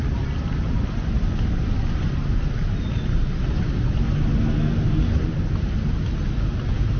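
City road traffic: a steady low rumble of passing cars, with one vehicle's engine coming up and passing about halfway through.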